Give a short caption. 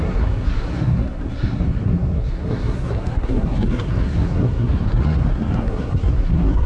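Wind buffeting the microphone on a boat at sea, a steady low rumble over the wash of the sea.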